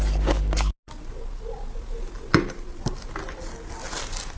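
Close-miked chewing of crushed ice: a quick run of crisp crunches that cuts off sharply about a second in. After that, only a few scattered faint clicks.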